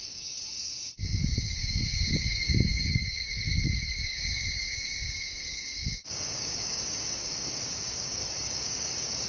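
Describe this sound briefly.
Cicadas singing in dense summer choruses, a steady high-pitched buzz heard in several recordings cut one after another, so the pitch and texture of the chorus change suddenly a few times.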